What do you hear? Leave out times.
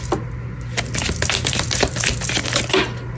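Tarot cards being handled: the deck shuffled in the hands and a card drawn and laid on the table, with soft rustles, card slides and a few light taps.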